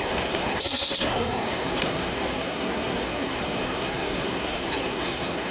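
Black-capped chickadees calling: a quick burst of about six high notes about a second in, then a few thin, high notes, with faint single notes later.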